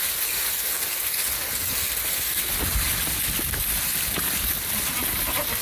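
A herd of goats bleating now and then, over scattered short clicks and rustles of steps on dry leaves and stones.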